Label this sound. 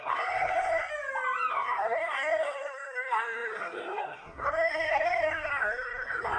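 dog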